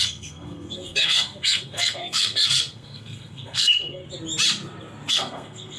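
White-breasted woodswallow (kekep babi) chicks begging for food with a string of short, harsh, repeated calls in loose clusters. A brief high whistle note sounds about four seconds in, the feeding cue they are being trained to.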